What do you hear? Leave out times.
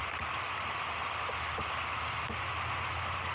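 Heavy rain falling on a creek and the surrounding foliage: a steady hiss with frequent sharp taps of single drops landing close by.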